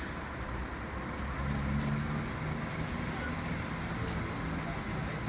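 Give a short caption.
A heavy truck engine running steadily, working a truck-mounted crane that holds a helicopter over a lowboy trailer.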